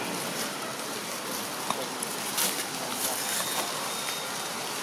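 Steady outdoor background hiss, with a faint high chirp and a few soft clicks.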